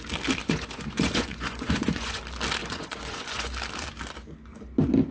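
Thin clear plastic bag crinkling and crackling as it is handled and cut open with an X-Acto knife, with a sharper click just after the start and a louder knock near the end.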